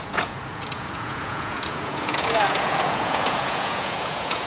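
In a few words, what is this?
toy trike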